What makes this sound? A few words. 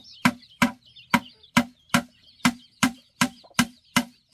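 chopping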